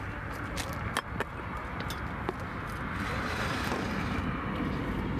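Steady low rumble with a few light clicks and taps as items are handled on a tabletop beside a small gas stove and its canister.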